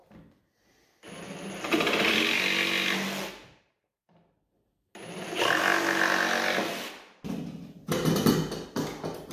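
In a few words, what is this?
jigsaw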